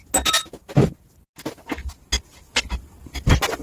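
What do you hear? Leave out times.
Socket wrench and steel engine parts clicking and clanking as the connecting-rod cap bolts are undone to strip the pistons from a bare engine block. A string of irregular metallic clicks and knocks, with the loudest clank late on.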